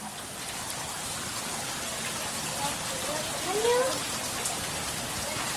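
Steady sound of running, splashing water from the exhibit's pool and rockwork.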